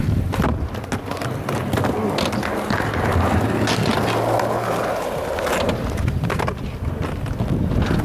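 Skateboard wheels rolling on rough asphalt, a steady low rumble, with several sharp clacks of boards striking the ground spread through it.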